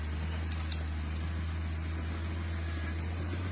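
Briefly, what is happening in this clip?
Engines of rock-crawling buggies running at low, crawling speed over boulders, the throttle swelling and easing as they climb.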